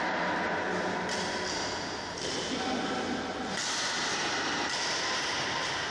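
Badminton doubles rally in a large, echoing sports hall: thuds of racket hits on the shuttlecock and players' footfalls, over a steady wash of background voices and room noise.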